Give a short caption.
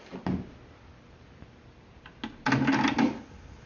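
Pioneer CT-W616DR cassette deck's buttons and logic-controlled tape transport clicking and clunking as it is operated.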